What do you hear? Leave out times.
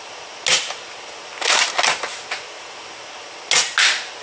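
Gang Jiang M24 bolt-action gel blaster firing single shots through a chronograph.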